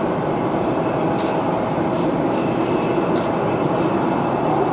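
A Boeing 787-8 airliner's jet engines heard from afar as a steady, even rushing noise while it taxis, with a few faint high ticks.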